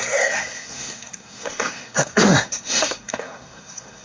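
Short snatches of voices, and one loud throat-clearing about two and a half seconds in.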